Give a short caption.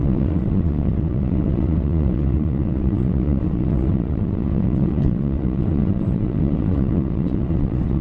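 Steady cabin noise of an airliner on approach: engine and airflow rushing, with a low hum and a deeper drone that swells in and fades out several times.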